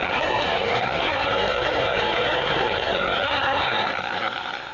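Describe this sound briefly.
Simulated engine sound from a 1/10 scale RC Jeep Wrangler JK Rubicon crawler's engine-sound system, running and rising and falling with the throttle.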